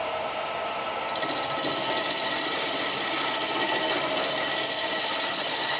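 Wood lathe running while a gouge cuts the outside of a spinning bowl blank: a steady motor whine under the hiss of the cut, growing slightly louder after about a second and a half.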